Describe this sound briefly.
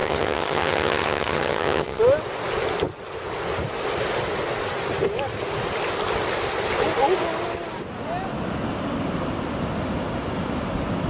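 Steady loud roar of whitewater in a big river rapid.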